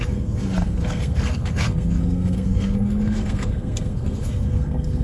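Steady low hum inside a parked car, with faint scattered clicks and rustles of someone quietly chewing French fries.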